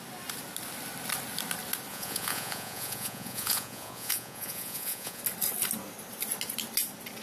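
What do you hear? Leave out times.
Thin metal of a cut-open drink can being handled and pressed by hand: irregular light metallic clicks and crinkles, some in quick clusters.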